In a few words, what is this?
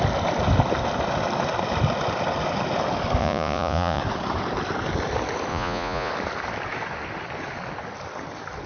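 pump discharge water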